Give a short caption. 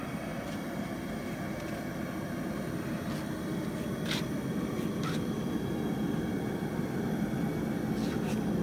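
Steady low roar of gas burners heating a large steel hotpot tray full of Coca-Cola toward the boil, with a few faint clicks.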